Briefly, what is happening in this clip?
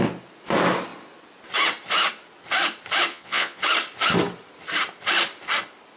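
Claw hammer knocking a heavy-duty metal wall anchor into a drilled hole in the wall: a fast run of sharp strikes.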